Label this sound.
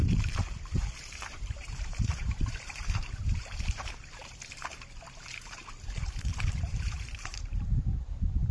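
water splash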